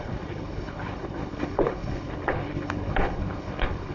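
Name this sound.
footsteps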